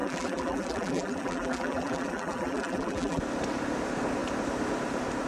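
Wind buffeting the microphone on the deck of a steel schooner under way, over a steady hum, with one sharp knock about three seconds in.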